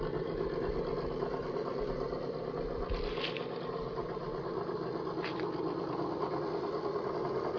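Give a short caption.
1:10-scale RGT EX86190 RC crawler's electric motor and gearbox whining as it drives, the pitch rising and falling with the throttle, over a steady noise of tyres on gravel.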